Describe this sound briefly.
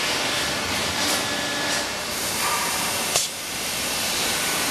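Plastic injection moulding machine working through a mould trial cycle, the mould opening and closing.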